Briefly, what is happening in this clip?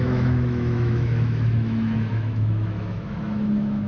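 A motor vehicle going past.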